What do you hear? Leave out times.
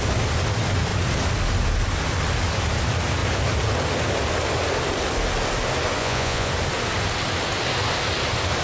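Heavy rain and strong wind lashing coconut palms: a loud, steady rushing downpour with gusty low rumbling that swells and eases.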